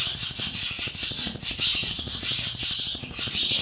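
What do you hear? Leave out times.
A hand rubbing briskly over a horse's coat during a massage.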